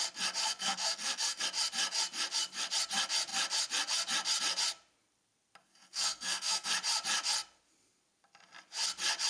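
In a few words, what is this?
file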